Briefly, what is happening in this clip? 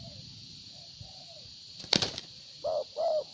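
Spotted doves cooing in quick runs of short, curved coo notes, with a few sharp wing claps in between. A steady high hiss runs underneath.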